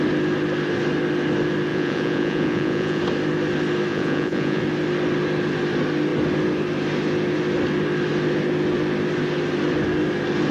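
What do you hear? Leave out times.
Motorboat engine running steadily at cruising speed, a constant drone that does not change in pitch, over the rush of water in the wake.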